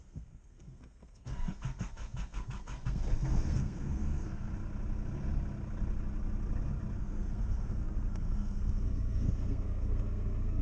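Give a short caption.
2003 Nissan Terrano 3.0 four-cylinder turbodiesel cold-started at −4 °C after the glow plugs were preheated.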